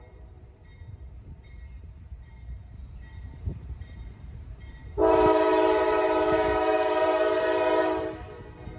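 Norfolk Southern diesel locomotive's multi-note air horn sounding one long, steady chord for about three seconds, starting a little over halfway through, over the low rumble of the approaching locomotive.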